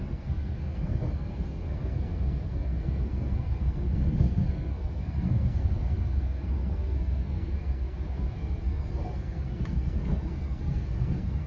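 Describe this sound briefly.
GO Transit commuter train rolling along the track.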